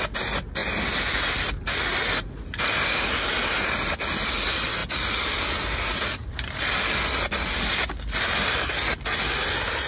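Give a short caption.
Aerosol can of spray primer hissing in repeated passes as another coat goes on, broken by frequent brief pauses where the nozzle is let go.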